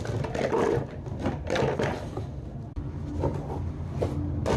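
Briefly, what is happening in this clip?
Cardboard box handled and plastic-film-wrapped PET canisters taken out and set down: irregular crinkling and rustling of plastic wrap, with scrapes and knocks of cardboard and plastic jars.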